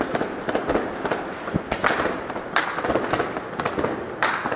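Many fireworks and firecrackers going off at once, a dense run of bangs and crackles with several louder bangs standing out.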